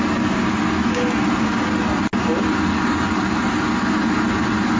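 Steady low hum of indoor background noise, with a brief cut-out a little past two seconds in.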